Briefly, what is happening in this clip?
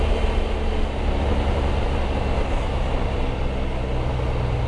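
Motorcycle engine running steadily while under way.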